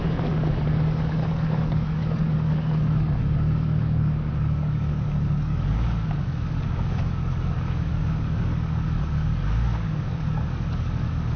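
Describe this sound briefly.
Jeep engine running steadily, its note shifting briefly a few times.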